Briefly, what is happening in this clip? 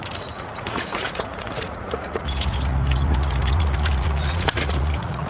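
Metal buckles, rings and hames of a leather draft-horse harness jingling and clinking as the harness is carried and swung onto a horse's back.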